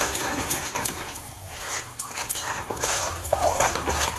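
Wooden spatula scraping and knocking against a kadhai while stirring soft khoya paste: a run of irregular scrapes and sharp little clicks.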